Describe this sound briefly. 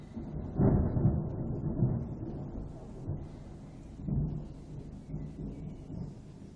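Thunder rumbling.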